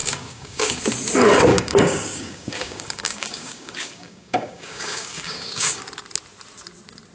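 Irregular crunching, scraping and clicking of footsteps over debris on the floor, loudest about a second in, then thinning out to a few scattered clicks.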